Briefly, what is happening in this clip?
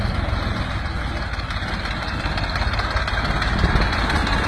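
A train running on its track.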